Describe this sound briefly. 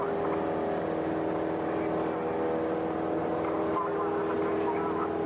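Light aircraft's piston engine and propeller droning steadily in flight, heard from inside the cabin.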